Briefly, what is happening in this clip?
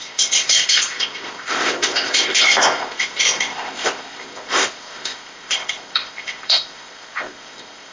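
Scattered clicks, knocks and clinks of metal parts being handled at an engine on an engine stand as it is turned over.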